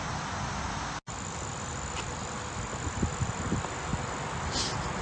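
Insects keep up a steady high-pitched tone over faint outdoor background, starting just after a momentary dropout about a second in. A few soft knocks and a brief rustle come near the end.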